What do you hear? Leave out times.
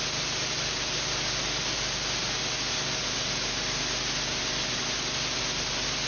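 Steady hiss with a low, steady hum underneath: the noise of a blank soundtrack, with no sound from the scene itself.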